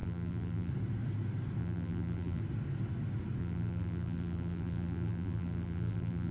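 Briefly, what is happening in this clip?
Cabin noise of a Boeing 787-9 climbing after takeoff, heard from a window seat over the wing: a steady low rumble of the jet engines and the air rushing past the fuselage.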